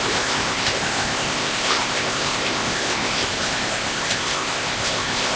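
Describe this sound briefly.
Heavy rain and floodwater rushing through a city street: a loud, steady hiss.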